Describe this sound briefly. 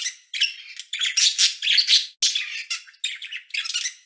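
Birdsong.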